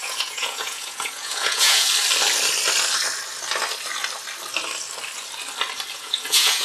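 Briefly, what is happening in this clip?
Fish steaks sizzling and crackling as they shallow-fry in hot oil in a frying pan.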